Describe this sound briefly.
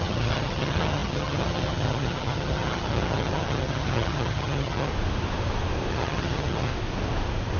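Waterfall.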